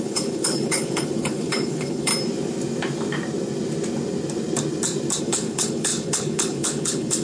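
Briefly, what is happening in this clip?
Hand hammer striking red-hot 1084 carbon steel bent over a round bar on an anvil, forming a curved knife blade.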